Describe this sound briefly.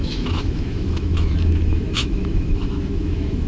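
Two young leopards play-wrestling.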